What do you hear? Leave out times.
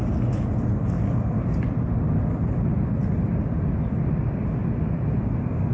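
Steady low rumble of distant city traffic, with a few faint light clicks now and then.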